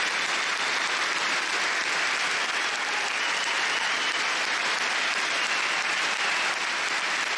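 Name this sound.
crowd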